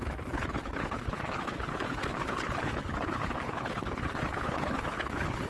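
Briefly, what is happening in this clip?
Road and wind noise of a moving car, with wind buffeting the microphone.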